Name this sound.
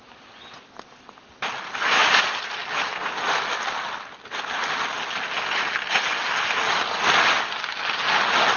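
tarp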